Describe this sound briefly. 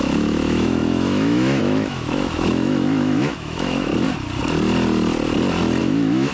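Yamaha YZ250FX dirt bike's four-stroke single-cylinder engine revving up and dropping off over and over under the throttle.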